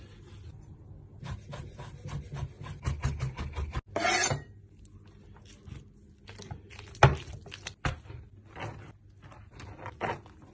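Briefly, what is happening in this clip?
A knife sawing through a crusty baguette with loud rasping strokes.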